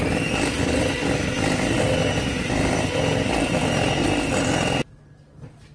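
Electric hand mixer running at a steady speed with a high whine, its beaters stirring dry flour, cornstarch and cinnamon in a stainless steel bowl. It cuts off suddenly about five seconds in.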